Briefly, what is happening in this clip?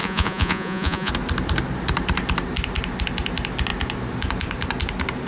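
Rakk Ilis mechanical keyboard with Outemu Red linear switches lubed with Vaseline, typed on fast and without pause: a dense, continuous stream of keystroke clacks.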